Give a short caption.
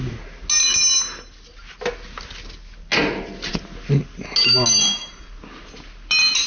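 Steel wrenches working on a hydraulic coupler fitting as a flat-face coupler is tightened: a run of separate metallic clinks and scrapes, a few ringing briefly early on.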